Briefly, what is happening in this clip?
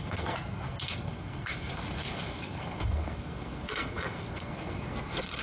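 Ratchet wrench clicking in irregular bursts on a seized, rusted rear brake caliper bracket bolt as the handle is worked back and forth.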